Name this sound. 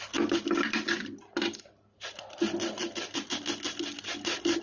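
scraping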